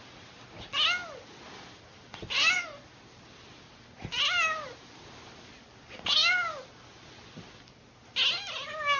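A cat meowing repeatedly: about six meows, each rising then falling in pitch, spaced roughly two seconds apart, with the last two coming close together near the end.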